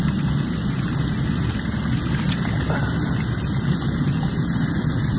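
Jacuzzi tub with its jets running, churning the water steadily and strongly.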